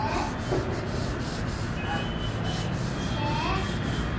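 Pen nib scratching across paper in repeated quick strokes as a sketch is drawn, with faint voices in the background.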